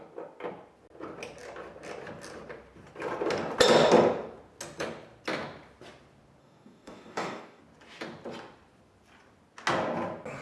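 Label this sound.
car grille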